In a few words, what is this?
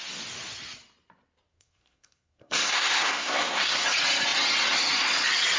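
air blow gun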